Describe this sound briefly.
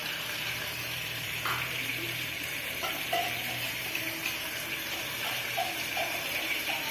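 Sofrito of onion, peppers and garlic paste sizzling steadily in hot oil in a frying pan, stirred now and then with a metal spoon.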